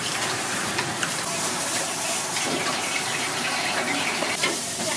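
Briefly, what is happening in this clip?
Continuous busy street-kitchen noise: running and splashing water with a steady hiss, broken by scattered clinks and knocks of utensils.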